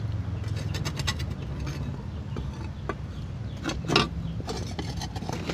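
Lumps of charcoal clinking and scraping against metal tongs and each other as they are shifted in a clay charcoal stove. There is a quick run of light clicks about a second in, and a sharper knock or two around four seconds in.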